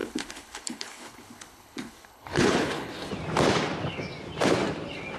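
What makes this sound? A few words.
rug beating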